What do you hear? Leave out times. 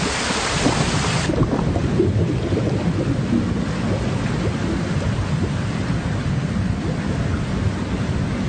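Strong wind storm, a heavy, steady rumbling rush of noise.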